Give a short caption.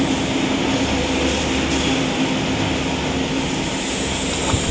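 Steady hum of running can-seaming machinery on a factory line.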